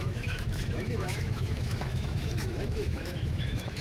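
Wind rumbling on the microphone of a handheld phone carried along by a walking crowd, with several people's voices talking in the background and a few scuffs of sandalled footsteps on concrete.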